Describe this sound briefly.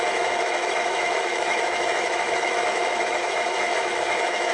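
Sampled diesel locomotive idle from an HO scale E9 model's LokSound 5 sound decoder, played through the model's tiny speaker: a steady, thin engine idle with no deep bass.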